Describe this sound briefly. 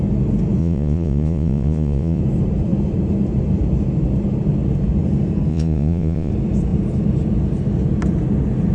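Steady low rumble of a jet airliner heard from inside the cabin as it taxis on the apron.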